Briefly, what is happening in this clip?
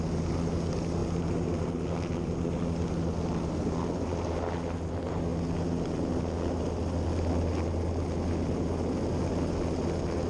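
Coastguard search-and-rescue helicopter hovering close overhead: a steady, loud drone of rotor and turbines, mixed with the lifeboat's engines and the rush of wind and spray as the boat runs at speed.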